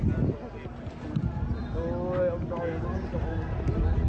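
A football struck once with a sharp thud about one and a half seconds in, and a fainter knock near the end, as players kick a ball about in a warm-up.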